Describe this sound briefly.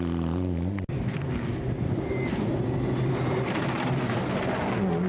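Rally car engines revving hard, rising and falling in pitch through gear changes and corners on a gravel stage. The sound breaks off abruptly and starts again several times.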